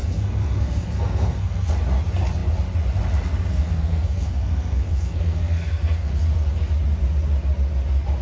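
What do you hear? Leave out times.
Deep, steady rumble of an MTR CNR Changchun electric multiple unit running through a tunnel, heard from inside the passenger car.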